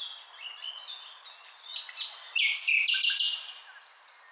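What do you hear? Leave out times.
Nightingale singing.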